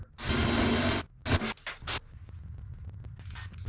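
Cordless drill running for about a second as a quarter-inch bit enlarges a pilot hole in aluminium, the hole being stepped up in size. A few short blips follow.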